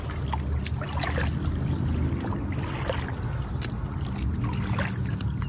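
Shallow water lapping and splashing lightly around a bream held in it by a lip grip, with scattered small drips and splashes over a low steady rumble.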